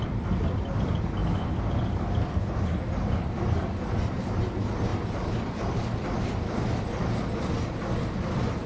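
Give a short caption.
Houseboat engine running steadily.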